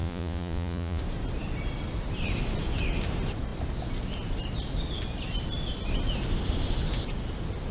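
Small birds chirping and whistling in short phrases, busiest in the middle and latter part, over a steady low background rumble, with a few faint clicks.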